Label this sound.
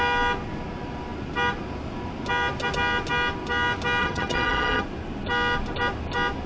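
car horn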